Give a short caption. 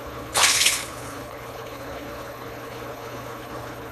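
Guinea pigs moving in shallow bathwater in a tub, making a few brief splashes over a steady low hum.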